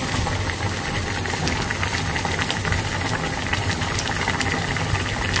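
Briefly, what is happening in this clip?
Cucumber pieces boiling in water in a metal pot: a steady bubbling with many small pops.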